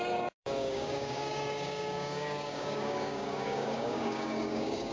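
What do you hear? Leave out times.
Snowmobile engines running at a steady pitch.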